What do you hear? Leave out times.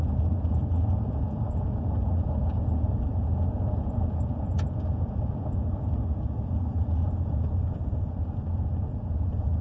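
A vehicle driving slowly over a gravel and dirt road, heard from inside the cabin: steady low engine and tyre rumble, with a few sharp clicks.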